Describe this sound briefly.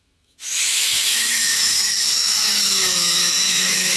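Angle grinder with an abrasive cut-off disc cutting through a rusty steel plate: a loud harsh hiss of the disc on metal over a motor whine that wavers in pitch as the wheel bites.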